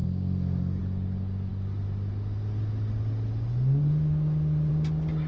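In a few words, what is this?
car engine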